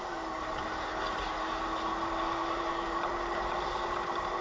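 Steady drone of a car driving slowly, heard from inside the cabin: an even engine hum with road noise and a few faint ticks.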